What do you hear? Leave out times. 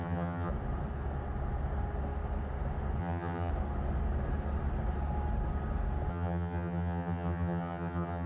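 Highway traffic at speed: a steady, even rush of tyre and wind noise with a droning hum, from a semi-truck running in the next lane and the vehicle it is filmed from.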